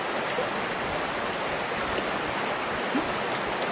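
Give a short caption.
Steady rush of a flowing trout stream.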